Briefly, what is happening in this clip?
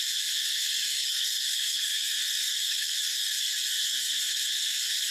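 A steady high-pitched hiss with a faint whine, unchanging in level and pitch.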